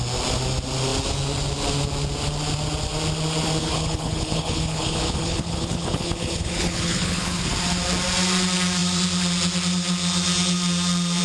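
Quadcopter's electric motors and propellers spinning up, a hum that rises in pitch while the craft sits on the grass, then settles to a steady, stronger pitch about two-thirds of the way in as it lifts off and hovers.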